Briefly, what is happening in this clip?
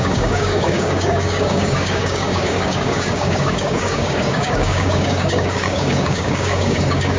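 Steady factory machinery running: an even mechanical noise over a constant low hum, with no distinct strokes or impacts.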